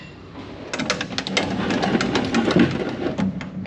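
Steel rule and metal parts clattering and clicking in a quick, irregular run while they are handled against a steel shaft on a lathe. The clatter starts about a second in and dies away near the end.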